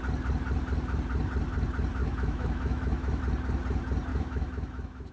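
Narrowboat engine running at cruising speed with an even, rapid chugging beat, fading away near the end.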